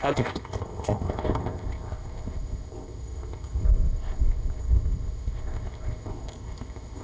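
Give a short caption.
A hooked bass being landed beside a plastic kayak: irregular splashes at the water surface and knocks and rattles against the hull as the fish is brought in and lifted by hand, over a steady low rumble.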